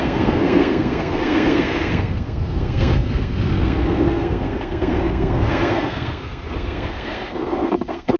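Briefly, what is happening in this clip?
Wind rushing over a helmet-mounted GoPro Hero 7 Black's microphone at about 15 mph on a ski run.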